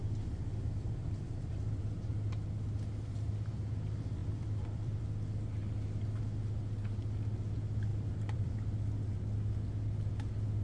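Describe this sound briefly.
Steady low hum of a ship's machinery running.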